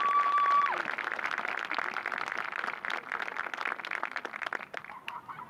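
Audience applauding, with one long, steady whistle that slides up and is held until about half a second in. The clapping thins out and dies away about four and a half seconds in.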